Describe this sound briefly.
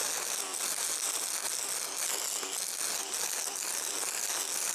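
EGO Power+ cordless brush cutter running at full speed, its spinning line slashing through dense, wet grass and weeds with a steady rasping whine. The battery is almost empty, yet the motor holds full power.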